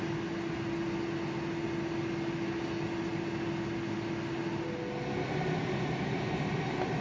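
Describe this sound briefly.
Steady jet airliner cabin noise while holding on the ground: idling engines and air-conditioning hiss with a steady low hum.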